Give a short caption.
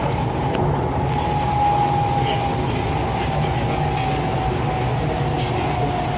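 MTR East Rail line R-Train electric multiple unit running along the line, a steady heavy rumble with a few light clicks.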